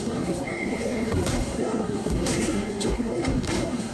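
Boxing gloves landing during sparring: three sharp smacks roughly a second apart, over the background murmur of a gym.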